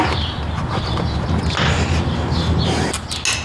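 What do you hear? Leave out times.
Sharp clicks and light clatter of a radiator hose and its clamp being fitted in a car's engine bay: two single clicks.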